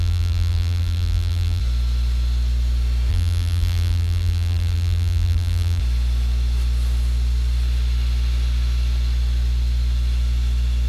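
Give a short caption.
Steady low electrical hum, a mains hum with its even overtones, holding unchanged throughout, with a faint hiss above it.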